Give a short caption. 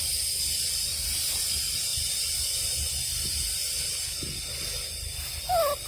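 Steady high-pitched hiss of forest insects.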